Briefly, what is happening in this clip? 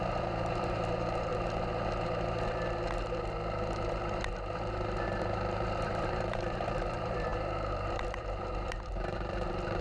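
Suzuki DR650's single-cylinder four-stroke engine running under way on a dirt road.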